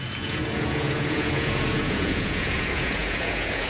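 Studio audience applauding and cheering, a steady loud wash of clapping with a few held voices in the first couple of seconds.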